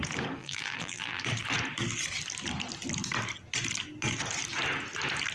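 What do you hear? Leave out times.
A spatula stirring chicken pieces through a thick curd marinade in a glass bowl. The mixing makes irregular wet scraping, with a few sharp clicks where the spatula knocks the glass.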